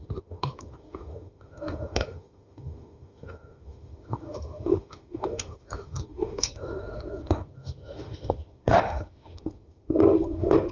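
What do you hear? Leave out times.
Close-up biting and chewing of a hard, brittle slab.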